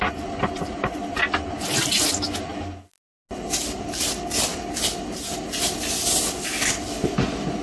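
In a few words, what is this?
knife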